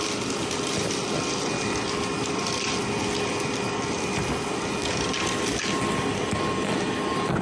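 Vacuum cleaner running with a steady whine while its bare hose sucks up fluff, confetti and grit from carpet. Small bits click and crackle as they go up the hose, and a louder knock comes near the end.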